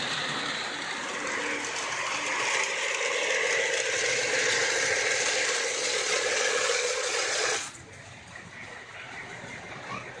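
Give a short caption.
Model train running along the track.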